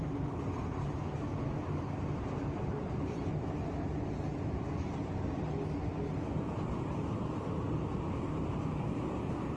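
MTR M-Train running, heard from inside a passenger car: a steady rumble of wheels on rail with a faint low hum that does not let up.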